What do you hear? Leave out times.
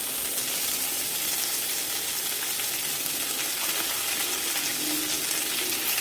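Chopped jackfruit seeds sizzling in hot coconut oil in a kadai: a steady frying hiss.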